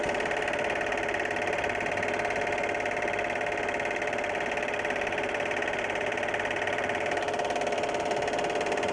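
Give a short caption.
Cine film projector running.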